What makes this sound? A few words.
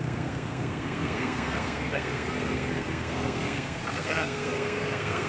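road traffic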